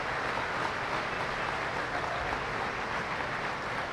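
A large crowd applauding at length, a dense, steady clapping that does not let up.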